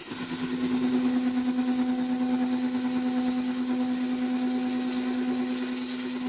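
Wood lathe spinning an epoxy resin blank while a negative rake scraper cuts it, peeling off long ribbons of resin: a steady hum under a strong high hiss from the cut, setting in about half a second in.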